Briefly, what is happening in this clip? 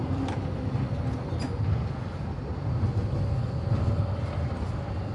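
Zürich city tram running past close by: a steady low rumble with a faint whine that rises and falls, over street traffic.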